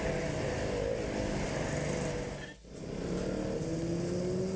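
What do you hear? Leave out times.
KTM RC200's single-cylinder engine running under way, with wind rush. Its pitch wanders.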